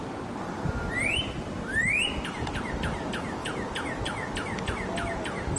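Northern cardinal singing faintly: two rising slurred whistles, then a quick run of short down-slurred notes, about three a second, that lasts some three seconds.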